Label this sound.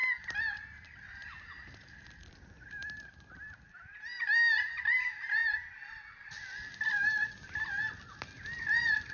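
waterfowl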